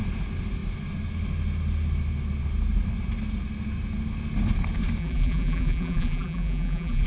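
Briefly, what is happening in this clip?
Vehicle engine and road noise heard from inside the cabin while driving, a steady low drone with a few brief rattles or knocks.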